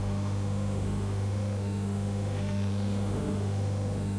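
Steady electrical mains hum: a low, unchanging hum with a stack of evenly spaced overtones.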